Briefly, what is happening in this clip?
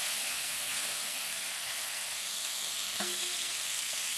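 Cross-cut Korean BBQ beef short ribs sizzling steadily on the nonstick grill plate of an electric hot pot, with an occasional light click.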